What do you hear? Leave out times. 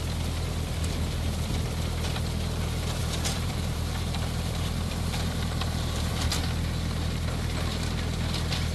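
Tractor engine running steadily while towing a McCormick-Deering grain binder cutting wheat. The binder's chains, reel and cutter add a mechanical clatter with occasional sharp clacks.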